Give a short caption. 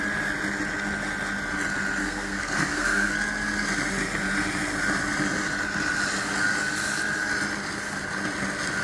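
Mammotion LUBA 2 robotic lawn mower running as it drives through long grass cutting a strip: a steady, slightly wavering high motor whine over a lower hum.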